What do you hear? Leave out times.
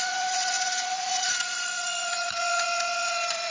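Table-mounted router running with a steady high whine while its bit cuts along a wooden board.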